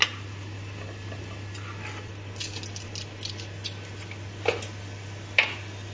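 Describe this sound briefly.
Metal spatula knocking and scraping against a kadai (Indian wok) of hot oil with whole spices: a scattering of sharp clinks, about eight in all, over a steady low hum.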